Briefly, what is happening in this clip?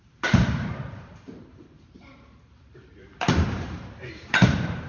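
Baseball bats hitting balls off batting tees.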